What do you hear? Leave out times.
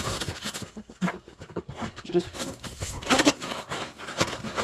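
Irregular rustling and rubbing in uneven bursts.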